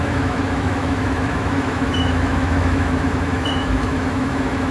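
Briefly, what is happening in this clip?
Haas TM3P CNC toolroom mill running with its doors shut: a steady machine hum and the hiss of coolant spraying inside the enclosure.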